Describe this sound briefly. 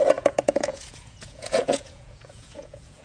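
Hungry baby macaque giving short, rattling cries in about half a dozen bursts.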